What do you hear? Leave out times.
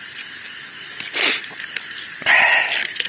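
Night insects trilling steadily, with scattered sharp clicks and rustles as nylon fishing line is handled and unwound from a plastic hand spool.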